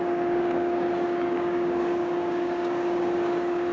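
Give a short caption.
Steady electrical hum of a red JR West local electric train standing at the platform.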